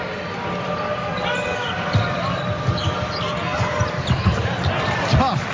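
Basketball bouncing on a hardwood court, with several sharp bounces in the second half, over the steady murmur of an arena crowd.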